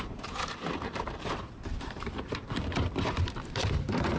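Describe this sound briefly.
A large RC monster truck's tyres and plastic chassis rubbing and knocking against its cardboard box as it is worked out of the packaging. The cardboard scrapes and rustles.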